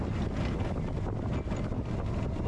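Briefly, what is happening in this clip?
Expedition Everest steel roller coaster train running along its track at speed, with heavy wind rushing over the microphone.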